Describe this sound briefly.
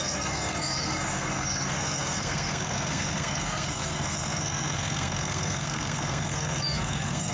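Crawler tractor engines running steadily.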